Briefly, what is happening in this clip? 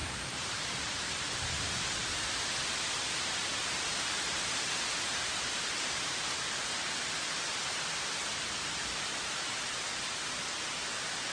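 Heavy downpour: a steady, even hiss of hard rain.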